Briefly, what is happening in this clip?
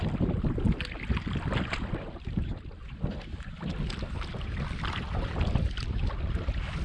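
Wind buffeting the microphone, with a wooden canoe paddle dipping and splashing in choppy lake water on each stroke.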